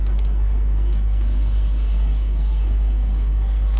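Computer mouse clicking, a few sharp clicks scattered through, clustered near the start and again near the end, over a steady low electrical hum. Faint high chirps sound in the middle.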